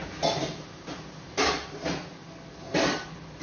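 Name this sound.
kitchenware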